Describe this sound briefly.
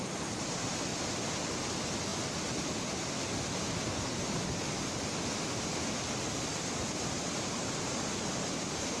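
Swollen mountain river in spate after heavy rain, rushing through white-water rapids with a steady, loud roar.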